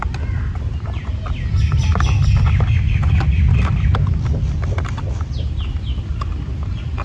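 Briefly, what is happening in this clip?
Small clicks and scrapes of hard plastic toy parts being handled and pressed together, as a toy bus body is fitted onto its wheeled chassis.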